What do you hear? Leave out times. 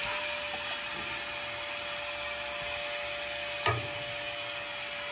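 Shop vacuum running, sucking debris out of the engine's open intake ports through a narrow tube on its hose.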